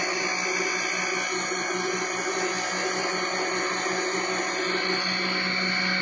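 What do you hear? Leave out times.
Electric centrifugal juicer running steadily under load as it juices papaya, a motor hum with a high-pitched whine.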